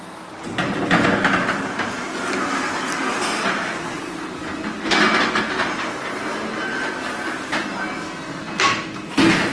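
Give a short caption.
Lift (elevator) doors sliding and the lift in use.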